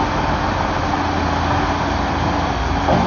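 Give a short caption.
Heavy diesel earthmoving machinery running steadily, growing gradually louder, with a few sharp knocks along the way.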